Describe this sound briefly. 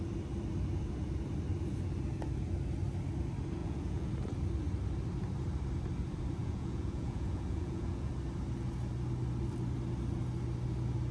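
Steady low rumble of a Boeing 777-300ER's GE90 engines and airframe heard from inside the cabin.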